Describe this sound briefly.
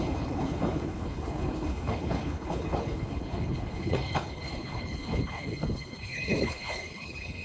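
Izu Kyuko 2100 series 'Resort 21' electric train pulling out along the platform, its motor whine rising in pitch as it picks up speed over a steady rumble.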